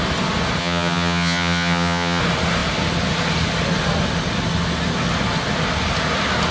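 Rice husk powder biomass burner firing: a steady rushing noise from the flame jetting out of the burner and its blower, with a steady low hum.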